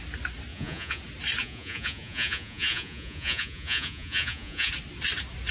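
Ordinary household scissors, not hair-cutting shears, snipping through a lock of hair: faint, crisp snips about two a second, some in quick pairs.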